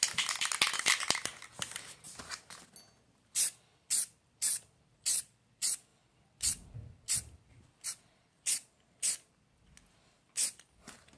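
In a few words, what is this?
spray paint can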